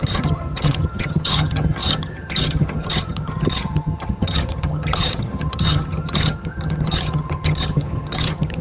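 Small socket ratchet clicking in short bursts, about two a second, as the handle is swung back and forth to undo a screw in a car's wheel-arch trim.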